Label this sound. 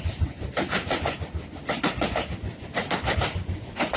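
subway train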